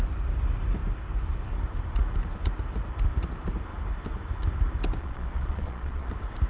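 Keystrokes on a computer keyboard: irregular clicks starting about one and a half seconds in as an IP address is typed into a browser's address bar, over a steady low hum.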